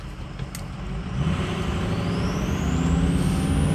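A 6.0 Powerstroke V8 turbo-diesel in a 2005 Ford F-250 accelerating, heard from inside the cab and growing steadily louder. From about halfway in, a thin turbocharger whistle rises in pitch.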